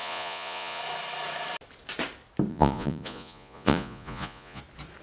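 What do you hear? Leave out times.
A hand-held power drill boring holes through a wooden board.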